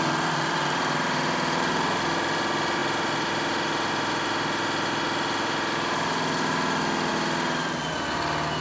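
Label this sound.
diesel engine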